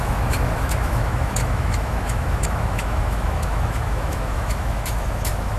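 Garden rake tamping loose soil down, with short, sharp ticks about twice a second over a steady low rumble.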